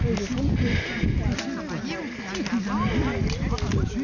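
Several people talking at once while walking, with sharp clicks of trekking poles tapping on the tarmac.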